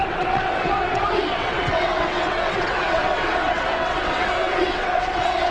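Arena crowd noise during a basketball game, with a ball being dribbled on the hardwood court.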